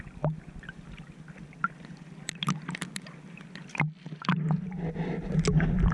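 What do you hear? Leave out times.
Muffled water sloshing and gurgling around an action camera held underwater, with sharp splashy clicks and a louder rush in the last part as it comes up to the surface.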